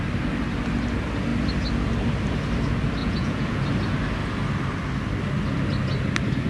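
A steady low engine rumble, with a few faint high chirps and one sharp click near the end.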